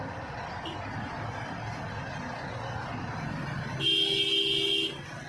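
Steady engine rumble of road-paving machinery, an asphalt paver and a Sakai road roller working fresh asphalt. About three and a half seconds in, a vehicle horn sounds once for about a second, the loudest sound.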